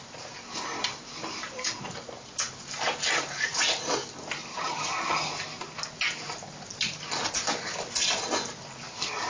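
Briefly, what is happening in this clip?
Close-miked eating of corn on the cob: irregular crunchy bites, wet chewing and smacking, with short quieter pauses between bites.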